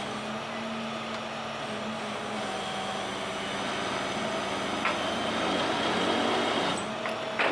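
Steady hum of an idling vehicle engine, with a single sharp click about four and a half seconds in.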